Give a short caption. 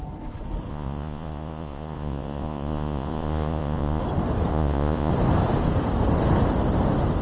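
Car driving along a paved road.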